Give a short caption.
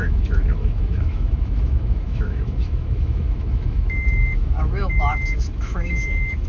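Steady low rumble of a vehicle's engine and tyres heard from inside the cabin as it drives along a rutted dirt road.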